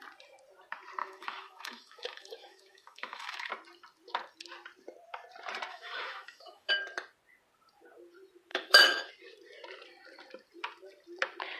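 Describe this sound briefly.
Hands rubbing seasoning into a raw whole chicken in a stainless steel bowl, with irregular wet handling noises and knocks against the bowl.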